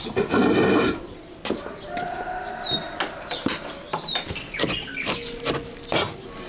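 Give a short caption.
A bowl scraping and knocking inside a glazed clay crock as preserved vegetables are scooped out.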